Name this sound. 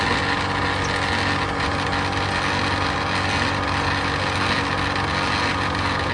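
coffee maker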